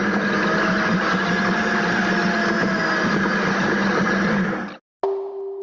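A dense, noisy wash with a few sliding tones cuts off suddenly about five seconds in. A single struck tone like a singing bowl follows and rings on steadily.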